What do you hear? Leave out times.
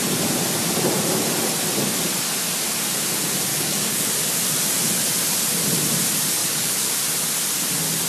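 Heavy rain pouring steadily, a constant hiss.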